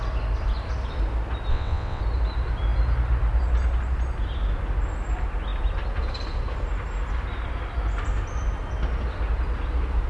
small train from Poznan, Skoki Poland
small diesel train from Poznan arriving to the platform in Skoki